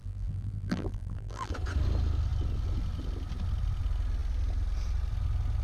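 Motorcycle engine running at low revs with a sharp click about a second in; from about two seconds it gets louder and steadier as the bike pulls away and rides on, with wind and gravel road noise.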